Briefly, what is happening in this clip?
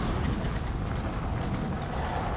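Heavy wind noise on the microphone.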